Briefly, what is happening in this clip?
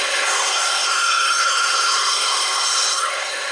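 End mill trochoidal-milling a titanium blisk: a steady hiss.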